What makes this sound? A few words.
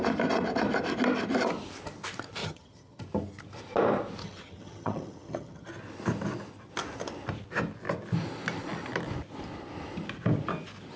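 hand plane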